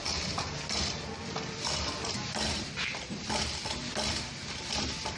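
Wing Chun wooden dummy struck by hand: hands and forearms knocking against its wooden arms in a run of sharp knocks, about two a second and unevenly spaced.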